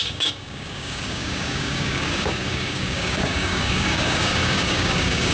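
Steady low rumble of road traffic going by, with two light clicks about two and three seconds in.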